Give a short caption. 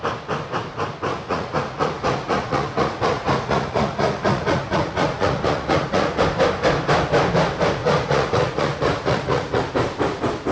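Reading & Northern 425, a 4-6-2 Pacific steam locomotive, working hard with rapid, even exhaust beats from the stack.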